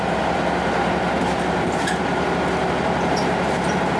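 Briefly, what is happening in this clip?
Inside the cabin of a Volvo B10M single-deck bus as it pulls away and accelerates. Its mid-mounted six-cylinder diesel and driveline get louder.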